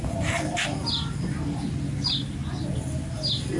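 A bird chirping repeatedly, short high falling chirps about once a second, with one sharp click about half a second in.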